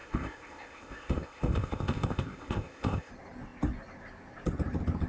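Computer keyboard keystrokes: single key taps and short, quick runs of keys, irregularly spaced.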